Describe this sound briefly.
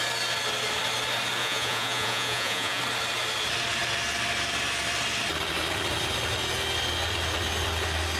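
A few light clicks and knocks as the track saw and its guide rail are set on the slab.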